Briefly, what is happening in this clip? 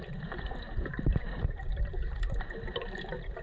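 Water noise heard underwater through a spearfishing camera: a muffled, even hiss scattered with clicks and knocks.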